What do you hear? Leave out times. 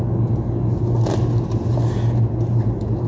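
Steady low machine hum.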